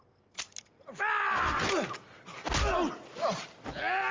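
Action-film fight sound: a few sharp clicks, then a man's strained yelling and grunting with heavy thuds of blows, the loudest about two and a half seconds in and at the end.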